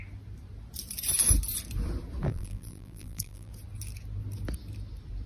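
Steel warded lock picks of a SouthOrd WP-10 set jingling on their ring as they are handled, loudest about half a second in, followed by a few light metallic clicks.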